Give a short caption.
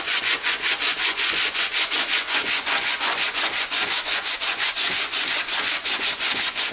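80-grit sandpaper rubbed by hand, without a block, over cured fiberglass body filler on a car door, working it back smooth.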